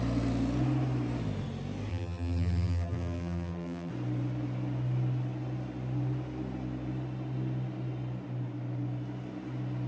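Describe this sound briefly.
Compact farm loader's engine running steadily as it scrapes the barn alley, with a low even hum.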